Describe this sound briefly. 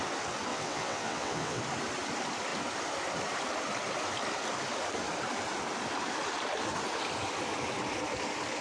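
Shallow forest stream running over rocks.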